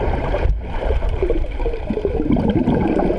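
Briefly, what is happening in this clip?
Muffled underwater sound heard through a waterproof camera housing: water gurgling and bubbling over a constant low rumble.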